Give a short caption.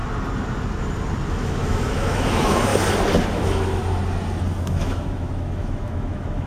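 Road traffic heard from inside a stationary vehicle over a steady low engine hum.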